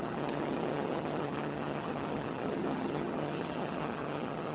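Steady road noise from a moving vehicle, with wind rushing over the microphone.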